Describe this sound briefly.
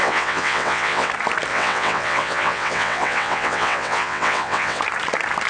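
Audience applauding steadily, with a few cheers from the crowd.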